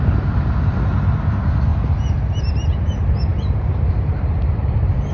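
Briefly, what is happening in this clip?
TasRail TR-class diesel-electric locomotives running at idle with a steady low rumble.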